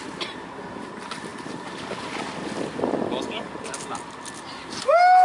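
Wind and sea noise on a boat's deck as a hooked tuna splashes alongside. About four and a half seconds in, a loud, drawn-out yell starts and holds one pitch.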